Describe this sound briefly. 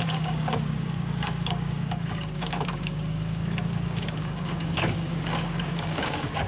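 Heavy diesel engine of earthmoving machinery running.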